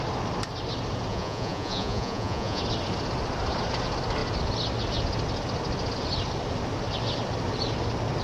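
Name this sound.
background noise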